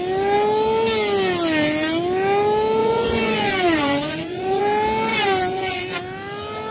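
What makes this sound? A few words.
electric planer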